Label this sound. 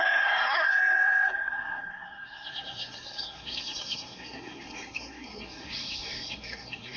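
rooster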